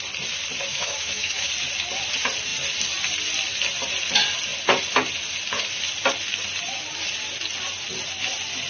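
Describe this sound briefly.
Garlic, ginger, dried red chillies, chana dal and curry leaves sizzling in hot oil in a nonstick pan as a tempering (tadka), stirred with a wooden spatula.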